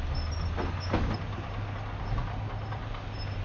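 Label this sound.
construction machinery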